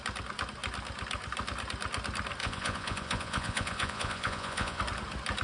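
Suzuki Access 125 single-cylinder four-stroke engine running with the CVT cover off, over a rapid, irregular clicking and clattering from the spinning drive belt and pulleys. The sound is the sign of a worn-out drive belt with broken teeth and cracks, one broken tooth jammed in the pulley so that the belt slips.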